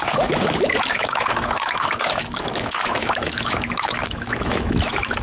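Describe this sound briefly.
Water sloshing and splashing in a shallow plastic tub as toy cars and trucks are pushed about and dunked by hand. There are frequent small knocks of the toys against each other and the tub.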